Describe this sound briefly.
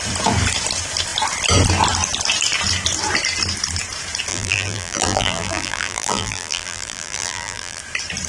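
Hot oil sizzling in a pan as breadcrumb-coated veg balls finish deep-frying, with scattered clinks and scrapes of a steel slotted skimmer against a wire-mesh spider strainer and the pan as the golden balls are lifted out.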